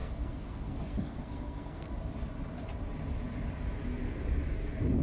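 Cabin noise of a Class 350 Desiro electric multiple unit on the move: a steady low rumble of the running train. There is a sharp click at the very start and a louder rush of rumble about four and a half seconds in.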